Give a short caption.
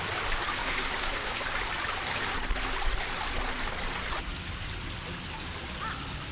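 Forest ambience with a steady rush of running water.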